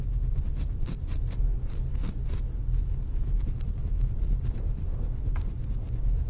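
Fingers scratching a dandruff-flaked scalp through short, tightly coiled hair: a run of short, irregular scratching strokes, several a second, over a steady low rumble.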